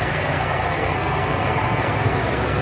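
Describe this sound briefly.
Heavy truck diesel engine idling steadily, heard from underneath near the freshly replaced oil pan.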